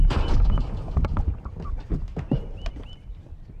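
Camera handling noise as the camera is set down, then scattered knocks and scuffles as a sheep is caught and lifted in a straw-bedded pen.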